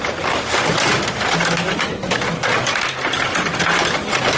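Stiga table hockey game in play: the control rods are pushed and spun and the plastic players and puck knock against each other and the plastic rink, a quick irregular clatter of clicks and knocks.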